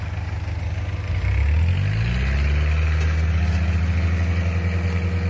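Diesel engines of a tracked rice-hauling tractor and a bogged Kubota DC-70 combine harvester running. About a second in they rev up and then hold at high revs under heavy load, straining to tow the combine out of deep mud.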